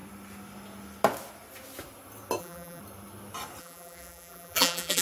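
Metal spatula clanking against an empty kadhai heating on the stove: one sharp clank about half a second in, two lighter knocks, then a quick cluster of clinks near the end.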